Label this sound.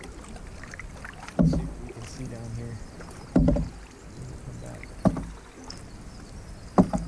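canoe paddle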